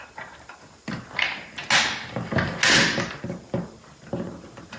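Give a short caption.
Metal parts of a bike roof rack being handled and fitted together on a wooden table: irregular clicks, knocks and short scrapes.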